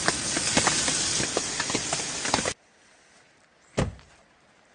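Meat sizzling and crackling in a steel frying pan on a camp stove, cut off suddenly a little under three seconds in. About a second later comes a single low thud, an SUV door shutting.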